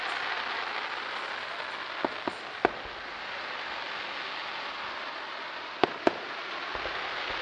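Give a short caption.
Aerial firework shells bursting.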